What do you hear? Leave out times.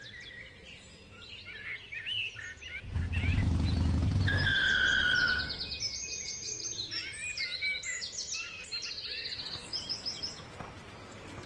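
Small birds chirping and singing in quick, repeated phrases.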